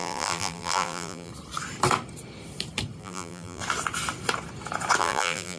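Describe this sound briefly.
Hands unpacking a Zippo arc lighter insert: cardboard box and packaging rustling and scraping, with scattered sharp clicks and taps as the metal insert and its USB charging cord are handled.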